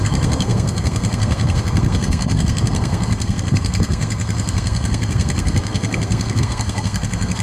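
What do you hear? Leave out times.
Wind buffeting the microphone, a steady low rumble.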